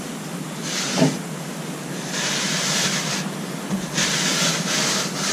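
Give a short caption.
Pet hair removal brush rubbed back and forth over the carpet-like back of a truck seat: faint scratchy rustling in four or so runs of strokes with pauses between.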